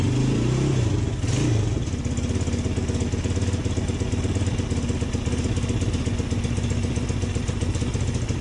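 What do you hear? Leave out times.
Vitacci Pentora 250 ATV's single-cylinder four-stroke engine warming up.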